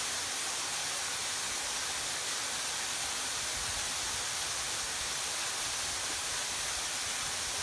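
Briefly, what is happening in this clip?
Two-tiered mountain waterfall pouring steadily down a rock face: a constant, even hiss of falling water.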